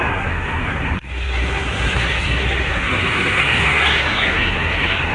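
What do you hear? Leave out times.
Busy street ambience: traffic noise and the murmur of a crowd of bystanders.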